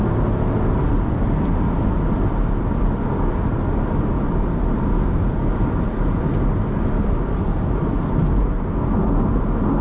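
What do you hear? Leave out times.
Driving sound of a 2024 Škoda Kamiq with the 1.0 TSI three-cylinder turbo petrol engine, heard from inside the cabin: steady road and tyre noise under the engine.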